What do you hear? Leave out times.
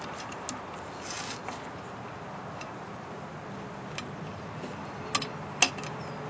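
Sparse sharp clicks and light metallic taps from hand tools and a small bench vise being handled.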